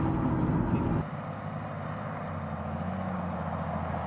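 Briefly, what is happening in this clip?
A Ram 2500 heavy-duty pickup's engine and tyres under way on the road, a steady engine hum.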